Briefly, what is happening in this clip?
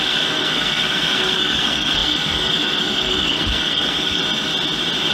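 Large vertical lathe turning the inside of a cast bell to tune it, the cutting tool shaving metal from the spinning bell.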